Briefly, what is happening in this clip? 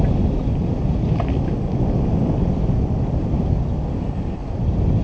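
Wind rushing over the microphone of a moving ride along pavement: a steady low rumble with no clear engine note.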